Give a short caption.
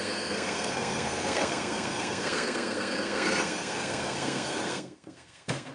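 Woodworking at a bench: faint scraping and ticks.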